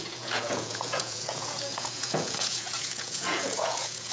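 Food sizzling in a frying pan on the stovetop while a utensil stirs and scrapes it, with scattered clinks of dishes and a heavier knock about two seconds in.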